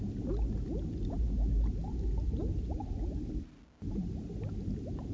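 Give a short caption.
Looped underwater ambience.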